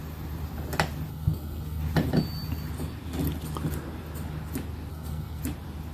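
Wilesco D52 double-acting marine steam engine running on low-pressure compressed air: a steady low hum with scattered light clicks, about one a second.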